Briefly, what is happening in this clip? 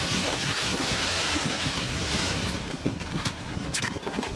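Concrete mixer truck running steadily under the hiss and scrape of wet concrete being poured and raked, with several stretches of louder hiss.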